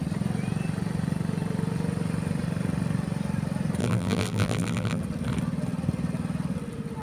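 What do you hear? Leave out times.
A vehicle ridden along a road.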